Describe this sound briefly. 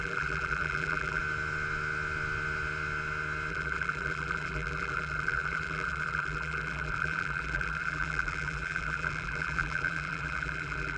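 A 2003 Honda XR50 mini bike's small single-cylinder four-stroke engine running under way at a steady cruising throttle, its pitch holding nearly constant throughout.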